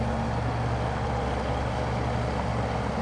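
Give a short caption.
Heavy diesel earthmoving machinery running steadily, a constant low engine drone.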